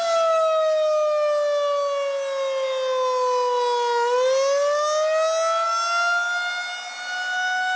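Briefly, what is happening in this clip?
Federal Signal 2001-130 rotating electromechanical outdoor warning siren sounding the attack signal: its tone rises quickly, holds.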